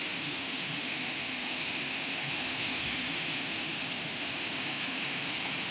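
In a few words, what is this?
rain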